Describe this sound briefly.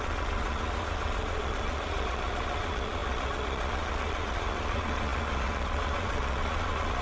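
John Deere tractor engine idling steadily.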